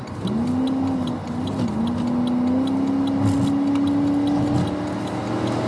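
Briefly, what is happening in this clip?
Ford F-350's V8 engine heard from inside the cab on a test drive, with road noise.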